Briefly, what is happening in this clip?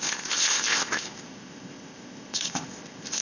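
Protective masking being peeled by hand off an access-door panel.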